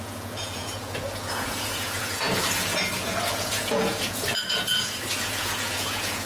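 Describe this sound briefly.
Okra, thick fried tofu and green onion sizzling steadily in a frying pan, with scattered sharp clacks of a utensil knocking against the pan.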